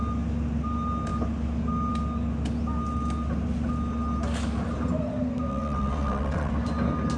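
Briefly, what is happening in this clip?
JCB tracked excavator's travel alarm beeping at an even pace as the machine tracks along the road, over its diesel engine running steadily.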